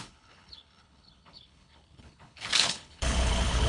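A sharp knock and scrape of a pry bar on old wooden siding, then a quiet stretch with faint bird chirps and a second short scrape. Near the end the sound cuts to a telehandler's engine running steadily, the loudest part.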